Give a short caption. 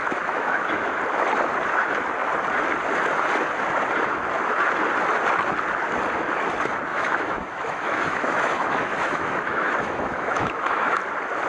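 Shallow river water rushing over riffles around a K1 racing kayak, with paddle blades splashing in and out.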